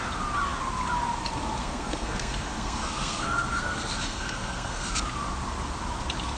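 A siren wailing in slow rises and falls, about one full cycle every four and a half seconds, over a low steady rumble.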